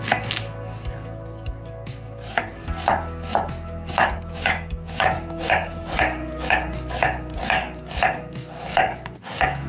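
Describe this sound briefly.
Chef's knife slicing an onion on a wooden cutting board. A few scattered cuts come first.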